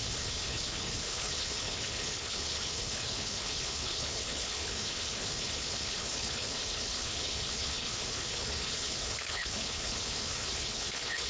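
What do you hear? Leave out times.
Shower running: a steady hiss of water spraying from a handheld shower head.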